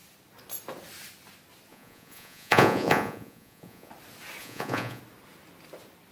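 A hard knock about two and a half seconds in, then a softer thump about two seconds later: plastic anatomical bone models being handled, set down and picked up.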